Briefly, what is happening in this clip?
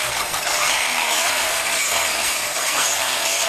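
Cordless angle grinder with a wire cup brush running against a rusty steel truck frame, stripping rust to bare metal. A steady, harsh scrubbing with a motor whine that rises and falls as the brush is pressed on and eased off.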